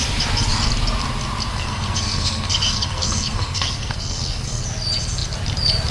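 A kitten eating from a plastic tray: quick, irregular chewing and licking clicks over a steady low background rumble.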